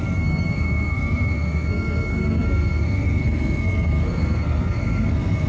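Helicopter in flight, heard from on board: a steady low rotor and engine rumble with thin, steady high-pitched tones above it.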